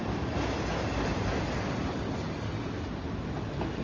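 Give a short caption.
Freight train of enclosed autorack cars rolling past close by: a steady, unbroken noise of steel wheels running over the rails.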